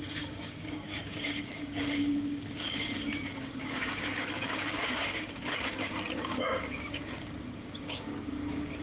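Footsteps of a person in rubber flip-flops on grass and brick edging: scattered soft slaps and scuffs at an uneven pace. A faint low hum in the background comes and goes.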